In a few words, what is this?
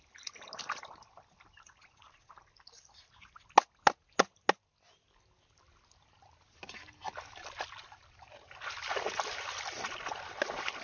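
water splashing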